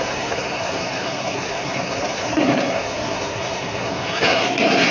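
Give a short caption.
Steady rushing hiss of a gas burner on high flame under a large aluminium pot of simmering meat. A few metal clanks on the pot come in two pairs.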